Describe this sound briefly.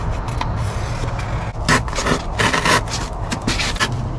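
Black Sharpie marker scratching along cardboard while a relay panel is traced onto a cardboard template, with the cardboard rubbing and shifting.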